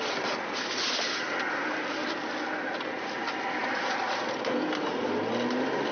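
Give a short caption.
Road and engine noise inside the cabin of a moving Audi A4 Avant TDI.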